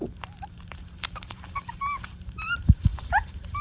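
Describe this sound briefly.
Young Rottweiler puppies nursing, with small wet suckling clicks.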